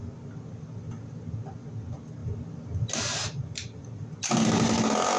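Ryobi cordless drill/driver running in two bursts, a short one about three seconds in and a longer one of about a second near the end, driving home the screw that holds the ground wire loop.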